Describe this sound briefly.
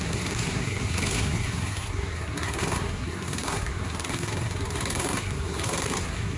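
A golf cart's gasoline engine running very loud as the cart is driven.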